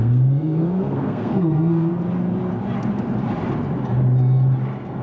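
Nissan GT-R R35's twin-turbo V6 heard from inside the cabin, its pitch rising as the car accelerates, dropping sharply at an upshift about one and a half seconds in, then holding a steady, lower note.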